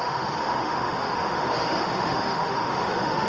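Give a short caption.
Steady road and engine noise inside a moving car cruising at a constant speed, with a faint steady whine.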